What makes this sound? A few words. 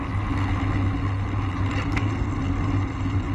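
wind noise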